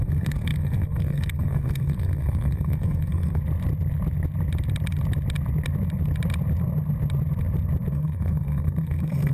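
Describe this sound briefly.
Loud, steady low rumble of wind buffeting the microphone and mountain-bike tyres rolling over loose gravel during a fast descent, with faint crunches and ticks from the stones.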